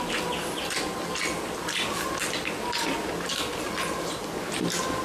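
Noodle-eating sounds at close range: forks clicking and scraping on plastic plates and mouths chewing, as irregular short sharp clicks about two a second.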